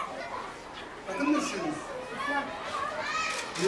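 Several children's voices talking and calling out over one another.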